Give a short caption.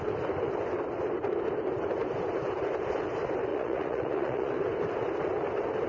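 Steady, loud wind rush on the microphone of a camera riding on a moving motorcycle.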